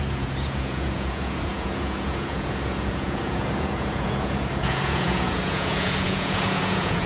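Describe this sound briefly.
Orion VII transit buses and road traffic, with the bus engines' low hum as the buses drive past and pull away.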